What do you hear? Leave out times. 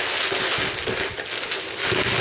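Clear plastic packaging film crinkling and crackling as a small dog noses and bites at it, with a few louder crackles along the way.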